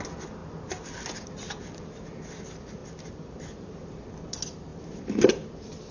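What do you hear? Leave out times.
Scattered light clicks, crinkles and scrapes of kitchen handling: sub rolls being split and worked with a knife in a thin aluminium foil pan.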